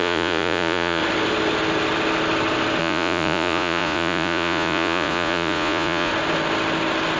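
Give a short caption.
Multipurpose chopper-grinder with a sieve screen running steadily under load, milling dried corn plant material into fine meal: a loud, even machine noise with a steady hum.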